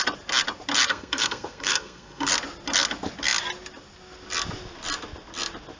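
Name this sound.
ratchet spanner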